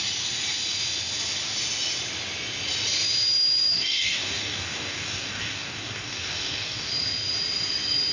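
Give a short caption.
CSX double-stack container train rolling past, its steel wheels squealing on the rail in several high-pitched tones over a steady low rumble.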